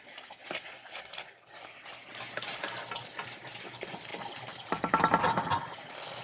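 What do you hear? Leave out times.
A wooden spoon stirring a thick chicken stew in a pot, with clicks of the spoon against the pot and the sauce sizzling.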